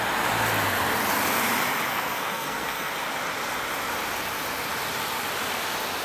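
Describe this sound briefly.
Several cars passing on a wet road, one after another, their tyres hissing on the water; each pass swells up and fades away.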